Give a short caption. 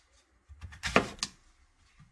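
Kitchen knife working apple quarters on a plastic cutting board.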